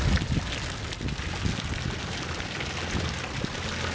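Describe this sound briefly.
Tiered ornamental fountain: thin jets of water falling from its upper bowl and splashing steadily into the basin pool below.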